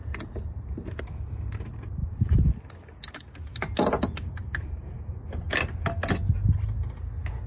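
Hands handling metal parts in a car's engine bay: scattered, irregular small clicks and clinks, with a soft low thump a little after two seconds in and the loudest cluster of clinks near five seconds.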